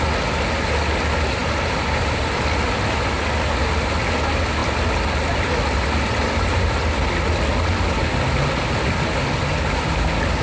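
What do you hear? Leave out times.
Shallow stream flowing over rocks and through a small riffle: a steady, even rush of water.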